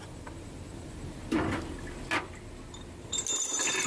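Small metal engine parts clattering as a bucket of them is tipped out into a metal basin. There are two single knocks about a second and a half and two and a half seconds in, then a dense clatter near the end.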